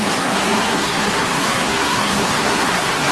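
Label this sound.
stream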